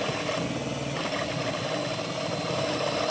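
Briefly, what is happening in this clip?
Cordless drill spinning a 22 mm Pro-Fit TCT hole saw, with a single tungsten-carbide tip, as it cuts through a wooden board.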